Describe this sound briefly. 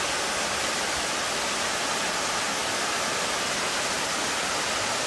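Mountain water rushing steadily: a constant, even hiss of falling and running water with no breaks or changes.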